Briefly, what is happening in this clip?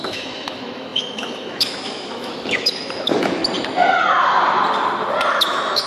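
Table tennis rallies: the ball clicking sharply off the paddles and the table in quick, irregular runs, echoing in a large sports hall.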